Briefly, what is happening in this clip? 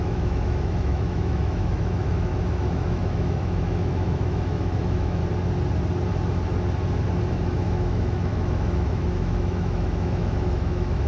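Steady low drone of ship engine-room machinery, a deep hum with a few fainter steady tones above it, heard from inside the main engine's crankcase.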